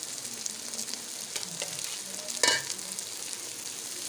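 Pot of rice and sugar for zarda cooking on the heat, giving a steady sizzle with fine crackles. About two-thirds of the way through there is one brief, louder knock.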